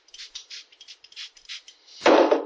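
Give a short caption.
Hand spray bottle misting dried-out pipe tobacco to rehydrate it.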